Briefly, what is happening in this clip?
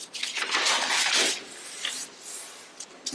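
Tissue-foil origami paper rustling and crinkling in irregular bursts as hands unfold the sheet and smooth its creases flat.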